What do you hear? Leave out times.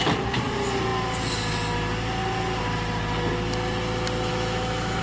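Case 60XT skid steer's diesel engine running steadily while powering a Bradco 408 backhoe attachment through its auxiliary hydraulics, the engine note dipping slightly now and then under load.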